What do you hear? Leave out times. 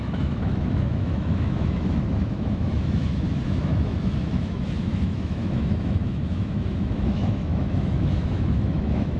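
CSX mixed freight train rolling past close by: the steel wheels of flatcars and boxcars running over the rails in a steady, loud rumble, with occasional clicks.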